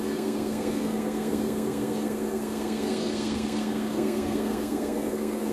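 A steady machine hum with a low droning tone, unchanging throughout, and a faint soft rustle about two and a half seconds in.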